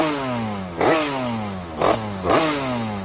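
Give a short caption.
Derbi Senda's two-stroke Minarelli AM6 engine, bored to about 80 cc with a Top Performance maxi kit and running through an expansion-chamber exhaust, being blipped on the throttle while warm.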